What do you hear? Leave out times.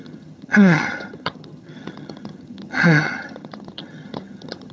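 A man groaning in pain.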